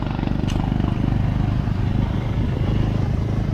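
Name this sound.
motorcycle engine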